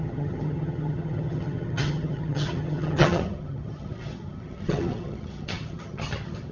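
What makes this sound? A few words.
microwave oven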